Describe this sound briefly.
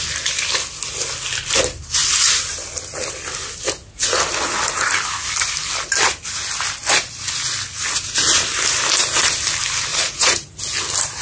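Hands squishing, stretching and folding glossy slime packed with small foam beads: an uneven stream of small crackling and sticky pulling noises, mostly high-pitched, with many brief pauses.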